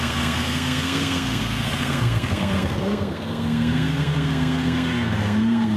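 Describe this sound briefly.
Snowmobiles riding past one after another, engines running continuously with pitch rising and falling as the throttle opens and eases.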